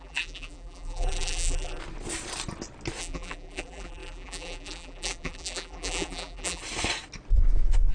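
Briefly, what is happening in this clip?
Close-miked eating of chewy jjolmyeon noodles.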